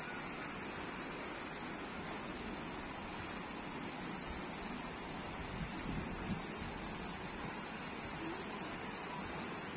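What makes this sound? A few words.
stream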